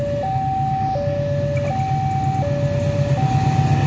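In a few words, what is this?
level crossing alarm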